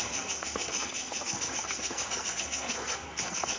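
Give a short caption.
Forest insects chirping in a rapid, even pulsing, high-pitched and steady.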